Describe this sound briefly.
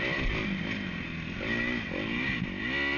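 Kawasaki KX250F motocross bike's single-cylinder four-stroke engine under hard riding, revving up and falling back again and again.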